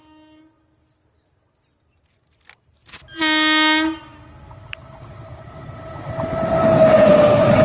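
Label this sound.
train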